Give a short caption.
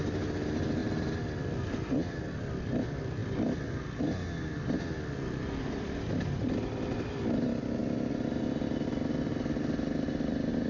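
Honda CR125 two-stroke dirt bike engine running on the road, revving up with a rising pitch several times as it pulls through the gears.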